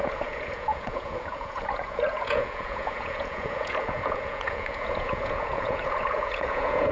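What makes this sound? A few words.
water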